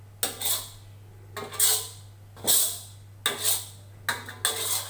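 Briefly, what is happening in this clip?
Metal spatula scraping across a wok, scooping up fried rice vermicelli.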